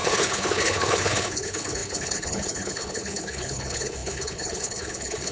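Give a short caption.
KitchenAid Classic Plus stand mixer running, its wire whip beating a thin instant-coffee mixture for whipped coffee.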